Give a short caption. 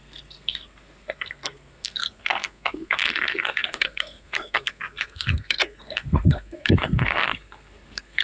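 A person chewing a soft fried mozzarella sausage with the mouth closed.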